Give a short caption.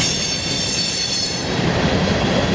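Coal train's open hopper cars rolling past with a continuous rumble and clatter of wheels over rail joints.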